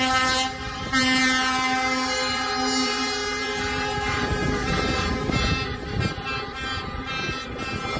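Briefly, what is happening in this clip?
Truck air horns sounding in long held blasts over the traffic of a passing convoy of lorries and cars.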